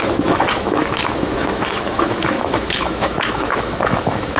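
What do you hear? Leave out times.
Close-miked chewing of rice and fish curry eaten by hand.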